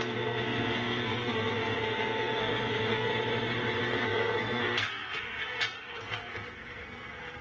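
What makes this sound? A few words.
can opener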